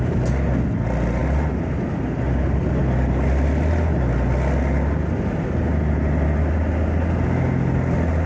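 BVP tracked infantry fighting vehicle on the move, its UTD-20 V6 diesel engine running steadily and loudly under a low drone, heard from on top of the hull.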